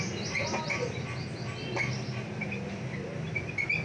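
Felt-tip marker squeaking and tapping on a whiteboard as words are written: short high squeaks and sliding chirps with a few sharp ticks, over a faint steady room hum.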